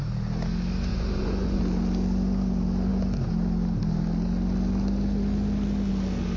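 Snowmobile engine running steadily at speed over snow, its pitch dipping briefly twice around the middle as the throttle eases and picks up again.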